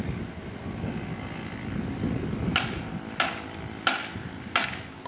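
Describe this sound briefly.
Skateboard wheels rolling on paving: a steady rough rumble.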